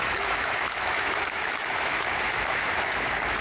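A large crowd applauding, many hands clapping together at a steady level.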